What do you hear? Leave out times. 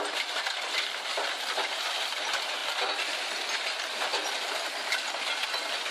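Zato Blue Devil twin-shaft shear shredder tearing up scrap steel: a steady, dense clatter and clinking of metal pieces.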